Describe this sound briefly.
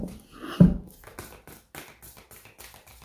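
A deck of oracle cards being handled.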